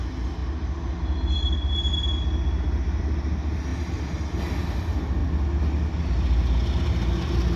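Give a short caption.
Freight train's two GE ES44AC diesel locomotives approaching, their engines running with a steady low rumble that grows louder as they near.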